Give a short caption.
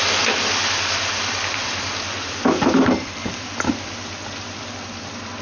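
Pork and onion stir-fry sizzling in a frying pan.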